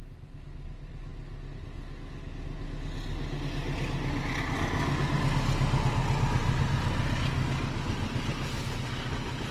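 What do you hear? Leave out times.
A CC 201 diesel-electric locomotive hauling a passenger train past on the rails: a steady engine drone and rail rumble.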